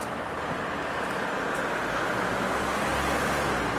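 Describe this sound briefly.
City street traffic: cars driving past.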